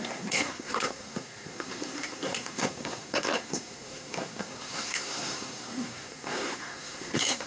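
Scattered light clicks and taps of hard plastic baby toys being handled and knocked together, with a few sharper knocks.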